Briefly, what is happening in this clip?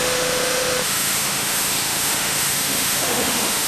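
Gas-engine pressure washer running steadily, with the hiss of its spray wand hitting the truck.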